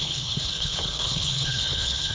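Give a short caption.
Wind buffeting the microphone of an onboard camera on a Nacra F18 sailing catamaran under way, over a steady hiss of water rushing past the hulls.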